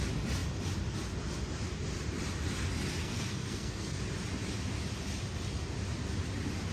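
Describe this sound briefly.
Union Pacific manifest freight train's cars rolling past, a steady heavy rumble with a thin, high steady squeal from the wheels.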